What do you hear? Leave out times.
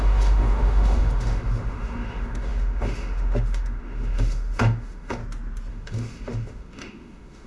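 Small screws being worked into model-kit parts with a screwdriver.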